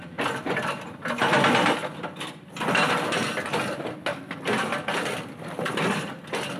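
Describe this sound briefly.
Hydraulic rock breaker on a Cat excavator hammering a boulder.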